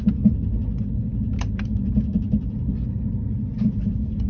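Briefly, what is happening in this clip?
A train running, heard from inside the passenger car: a steady low rumble with a few faint clicks over it.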